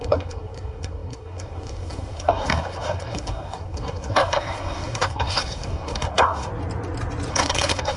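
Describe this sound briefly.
Food-prep handling at a table: a series of sharp knocks and clicks as things are picked up and set down.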